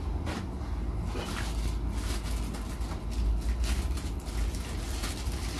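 Thin plastic packaging crinkling in quick irregular crackles as a microscope eyepiece is handled and unwrapped, with light handling clicks, over a steady low hum.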